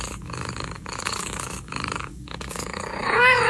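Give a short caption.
Domestic cat purring steadily.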